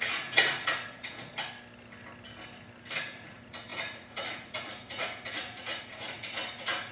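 Irregular metallic clicks and taps, a few a second, as bolts and hand tools are worked on the steel frame of a motorcycle stand while an axle assembly is fastened to it. The clicks pause briefly about two seconds in, then resume.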